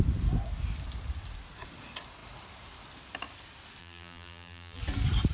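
Kitchen knife chopping dried apricots on a wooden cutting board: dull knocks in the first second, then a few light taps. About five seconds in, meat, onion and carrot frying in a kazan start to sizzle loudly.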